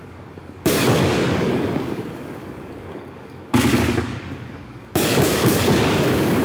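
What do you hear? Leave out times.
Black Cat Kingdom 16-shot fireworks cake firing.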